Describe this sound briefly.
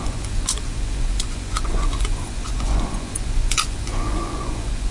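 Light clicks and taps of hard plastic as a white styrene strip is fitted to a grey plastic model kit hull by hand, with soft rubbing of fingers on the parts between the scattered clicks.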